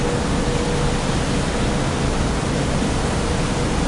Europa - Fairy to Norway
The recording is of an engine, that is not only nice to listen to but also makes quite a show, as it pumps alot of Water into the air.